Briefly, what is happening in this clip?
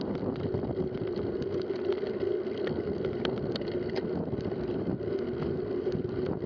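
Riding noise of a mountain bike on asphalt: wind buffeting the microphone over a steady hum from the knobby tyres rolling on the road, with a few brief clicks from bumps.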